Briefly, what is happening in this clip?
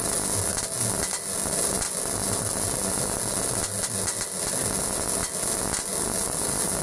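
High-voltage sparks from a Leyden-jar capacitor bank crackling rapidly and irregularly.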